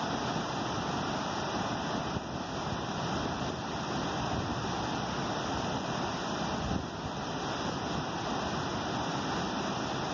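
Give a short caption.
Large waterfall plunging into its pool at close range: a steady, loud rushing of water.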